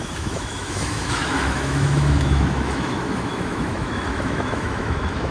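City street background noise with a motor vehicle's low engine hum, loudest about one and a half to two and a half seconds in.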